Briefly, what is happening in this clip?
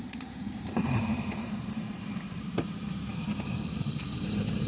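Hands handling a wiring harness and plastic connector in a car's engine bay, engine off: a few small sharp clicks.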